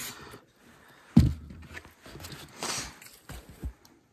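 A hiss of spray cuts off just after the start. It is followed by a sharp knock about one and a half seconds in and a few lighter taps and clicks as the corroded carburetor and its parts are handled during cleaning.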